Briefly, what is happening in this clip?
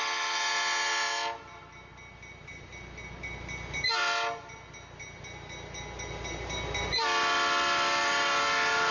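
GE diesel locomotive's air horn sounding a sequence of blasts with several tones at once as the train passes.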